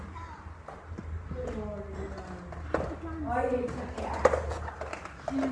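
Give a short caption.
Children's voices and play noises, with occasional knocks and thumps.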